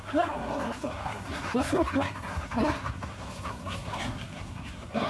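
American Bully dog panting, with a few short pitched vocal sounds scattered through.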